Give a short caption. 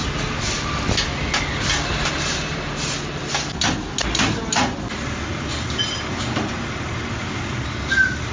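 Steady low hum of an idling vehicle engine from the street.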